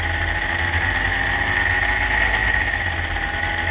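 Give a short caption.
A motor vehicle's engine running steadily.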